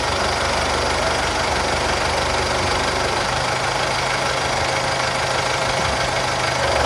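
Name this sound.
engine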